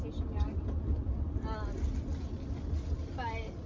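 Steady low road and engine drone inside the cabin of a moving van, with short vocal sounds twice.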